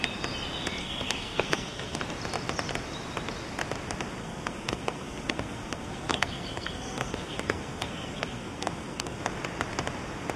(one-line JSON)
{"title": "Unnamed Road, Bremen, Germany - Dripping water", "date": "2020-05-12 15:00:00", "description": "The water dripping onto a wooden structure.", "latitude": "53.22", "longitude": "8.50", "altitude": "17", "timezone": "Europe/Berlin"}